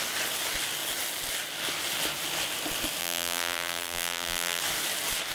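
Ground meat, diced vegetables and tomato paste frying in a pot: a steady sizzle with scattered crackles while a wooden spoon stirs through, the tomato paste being browned with the meat.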